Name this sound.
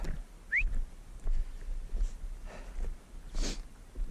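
footsteps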